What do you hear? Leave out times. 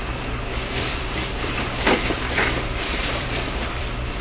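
Steady low background hum with a few faint, scattered clicks and rustles.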